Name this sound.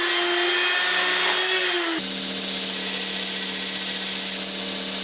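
power tool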